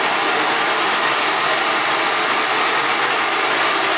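Steady, even background hiss, like fan or air-conditioning noise, with no other sound over it.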